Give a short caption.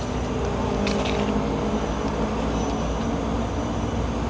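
Steady road traffic noise.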